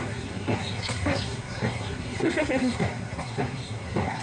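Chickens clucking, with light splashing of water as a baby monkey paddles in a plastic basin. A short call falling in pitch comes about halfway through.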